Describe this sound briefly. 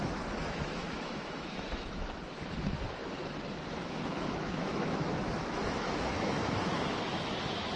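Atlantic surf breaking and washing over rocks below a clifftop, swelling and easing.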